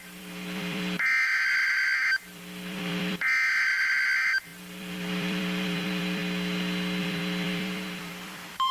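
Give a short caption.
Emergency Alert System activation on NOAA Weather Radio.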